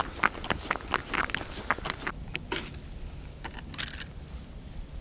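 Quick footsteps crunching on ice, about three a second, stopping a little over two seconds in. A few separate crunches and knocks follow.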